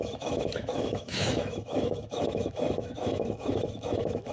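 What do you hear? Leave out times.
Homemade pump drill with a metal flywheel, its bit a round chainsaw file, grinding into a clay brick. Quick, even pumping strokes give a pulsing rasp.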